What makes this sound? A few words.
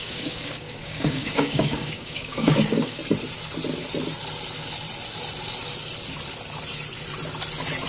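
water tap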